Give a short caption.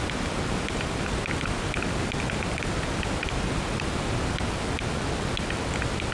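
Light rain.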